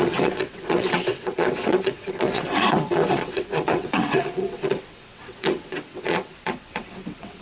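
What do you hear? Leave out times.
A wooden 2x4 block being handled and slid on a band saw's metal table.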